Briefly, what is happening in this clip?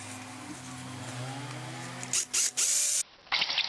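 Cordless drill with a 38 mm hole saw cutting a hole in a plastic rain gutter.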